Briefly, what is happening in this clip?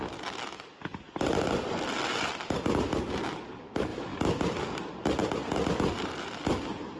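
Fireworks display: a dense, continuous barrage of sharp bangs with crackle.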